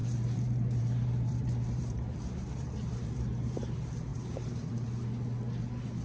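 Steady low mechanical hum of running room equipment, unchanging throughout.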